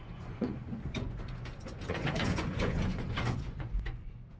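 A run of knocks and clatters, sparse at first and crowded together from about two to three and a half seconds in.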